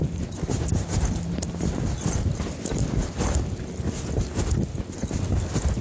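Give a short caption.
Handling noise from a camera or phone being moved about: a dense, irregular run of knocks, rubs and rattles.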